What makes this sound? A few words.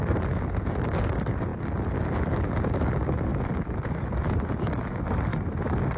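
wind noise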